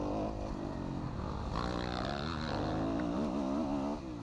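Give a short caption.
Kawasaki KX250F single-cylinder four-stroke motocross engine revving hard and falling back again and again, the rider opening and closing the throttle and shifting through the gears, over a steady low rush.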